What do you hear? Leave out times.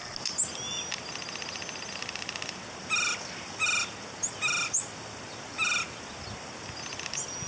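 Harris's hawks calling, juvenile and adult.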